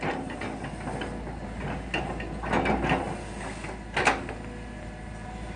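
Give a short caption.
Hitachi crawler excavator's diesel engine running steadily as it pushes over rubber trees.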